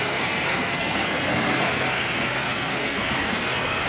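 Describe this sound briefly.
Steady, even hiss of water, with no separate splashes or drops.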